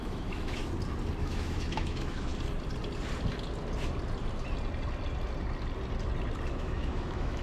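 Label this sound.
tap water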